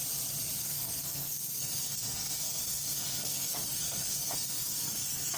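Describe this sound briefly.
A steady hiss with a low hum beneath it and a few short knocks and clicks.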